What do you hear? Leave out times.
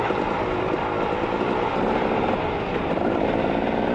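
Dirt bike engine running on a trail ride, its pitch rising and falling again and again as the throttle is opened and closed, over a steady rushing noise.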